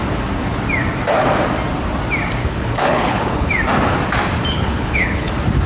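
Street sounds on a city walk: a short high falling chirp repeating about every second and a half, with a few sharp knocks, the loudest just under one and a half seconds in.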